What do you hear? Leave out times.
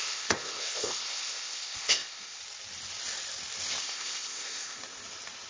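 Diced potatoes and green beans frying in oil and spices in a nonstick wok, with a steady sizzle and the scrape and tap of a metal spatula as they are stirred.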